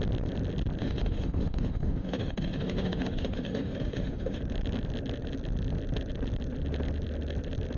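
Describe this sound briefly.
Loud, steady wind rumble buffeting the microphone of a bicycle-mounted camera while riding.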